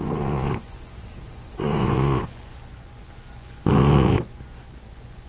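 Shar Pei dog snoring in its sleep: three loud snores, each about half a second long, coming about two seconds apart.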